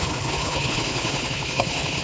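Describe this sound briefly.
Homemade engine-driven bandsaw mill running steadily, its blade ripping a dry acacia log lengthwise into planks, with a few sharp knocks along the way.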